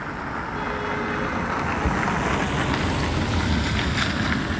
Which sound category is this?
Sound effects > Vehicles